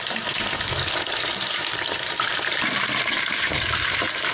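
Battered chicken pieces deep-frying in hot mustard oil in a kadai, a steady crackling sizzle as they near light golden brown. Toward the end a slotted spoon stirs through the oil and lifts pieces out.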